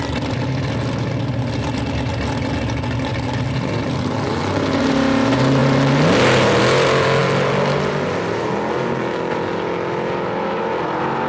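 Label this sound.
drag racing vehicles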